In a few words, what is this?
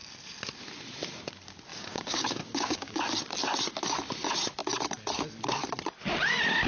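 camping stove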